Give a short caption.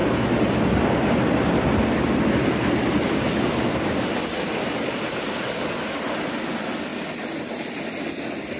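A John Deere 43 corn sheller shelling popcorn ears, driven by a John Deere 720 tractor: a loud, steady machinery noise with the tractor's engine running under it.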